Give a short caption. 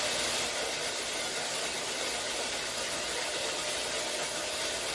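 4x6 horizontal metal-cutting bandsaw running steadily, its blade sawing through a bundle of 11 gauge square steel tubing.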